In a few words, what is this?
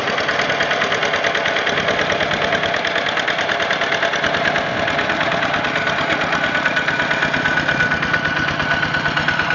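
tractor engine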